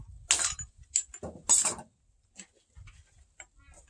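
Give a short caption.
Hand hammer striking a red-hot axe head held in tongs on a steel post anvil, each blow ringing.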